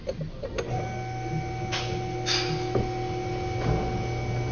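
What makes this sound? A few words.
machine hum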